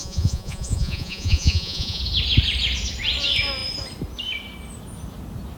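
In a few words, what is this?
bird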